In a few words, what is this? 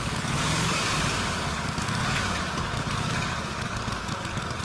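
motorcycle engine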